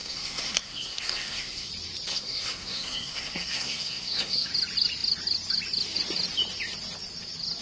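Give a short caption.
Dry leaves and twigs rustling and snapping in sharp bursts as mushrooms are picked by hand from the forest-floor leaf litter, over a steady high shrill of insects that breaks into a fast pulsed trill a few times.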